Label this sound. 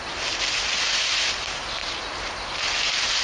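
leaves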